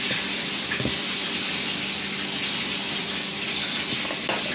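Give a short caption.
Pork chops frying in a pan: a steady sizzling hiss, with a few faint clicks and taps over it.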